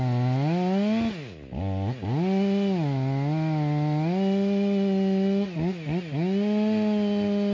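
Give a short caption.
Stihl MS 500i fuel-injected chainsaw cutting through a log at full throttle.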